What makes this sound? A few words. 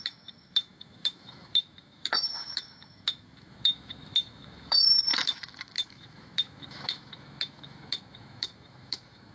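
hammer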